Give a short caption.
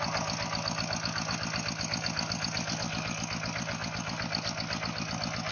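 Single-cylinder diesel engine of a two-wheel walking tractor running steadily under load with a fast, even chug, pulling a plough through a flooded rice paddy.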